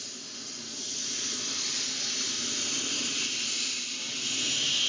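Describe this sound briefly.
Kerosene model jet turbine of a large-scale RC Hawker Hunter running at taxi power, a steady rush under a high-pitched whine. The whine rises and falls several times as the throttle is opened and eased back.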